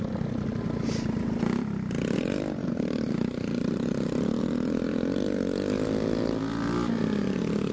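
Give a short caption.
Small motorcycle engines, among them a 49cc Shineray, running on bare exhaust pipes with no mufflers. The engines rev up and down again and again as the bikes ride along.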